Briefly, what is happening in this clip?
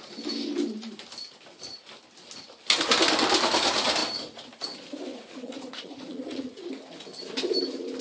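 Domestic pigeons cooing, one low coo after another.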